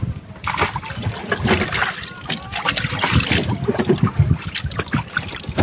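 Water sloshing and lapping around a small fishing boat, with irregular knocks and handling noises that come and go in uneven bursts.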